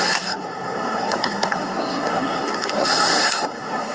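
Camera mechanism and handling noise while zooming in: two brief hissy rustles, each ending in a sharp click, with a few fainter ticks between them.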